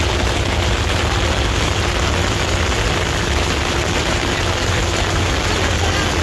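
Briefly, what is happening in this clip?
Steady rain falling, heard as an even hiss.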